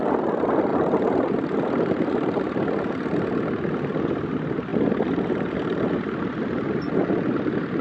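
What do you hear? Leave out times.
Vintage farm tractor engines running steadily under ploughing load.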